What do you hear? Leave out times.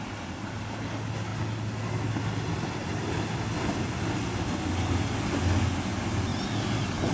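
Engines of a large sportfishing yacht running at speed through rough inlet water.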